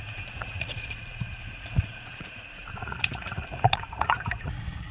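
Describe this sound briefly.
Underwater sound picked up through a camera's waterproof housing: a muffled low rumble and hiss of moving water, broken by a few sharp clicks and knocks.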